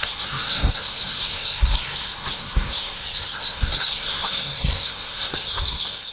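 Forest ambience with small birds chirping and twittering, one call gliding downward about four and a half seconds in, over soft low thuds about once a second. The sound fades out just before the end.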